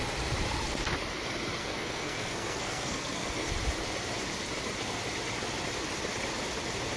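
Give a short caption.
Steady outdoor background noise.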